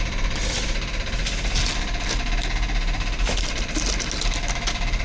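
Steady low hum under scattered light clicks and rustles of small parts and packaging being handled, with a quick run of clicks about three and a half to four and a half seconds in.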